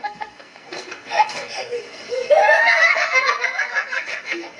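Two young girls laughing, quieter and broken at first, then loud, high-pitched laughter from about halfway in.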